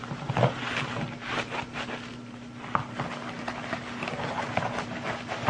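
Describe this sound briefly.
Bubble wrap and plastic packaging rustling and crinkling as it is handled.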